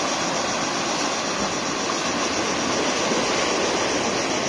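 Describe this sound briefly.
Steady rush of surf as waves wash in and foam around boulders on a rocky shore.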